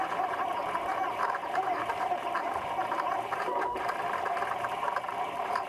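Tantillus Plus 3D printer printing at high speed: its stepper motors whine steadily as the print head moves, the pitch sliding up and down with each quick move.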